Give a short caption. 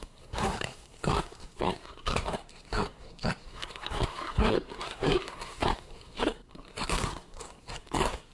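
Biting and chewing of chunks of powdery freezer frost, close to a clip-on microphone.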